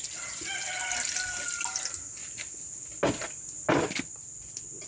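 Water poured from a plastic bowl into a large metal wok of vegetables, splashing with a faintly rising pitch as it fills and stopping about two seconds in. Two sharp knocks follow, about three and four seconds in.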